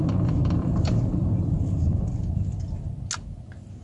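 Low, steady car rumble of engine and road noise heard inside the cabin, fading away near the end, with a single sharp click about three seconds in.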